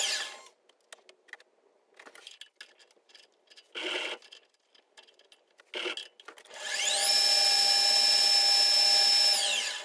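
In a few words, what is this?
drill press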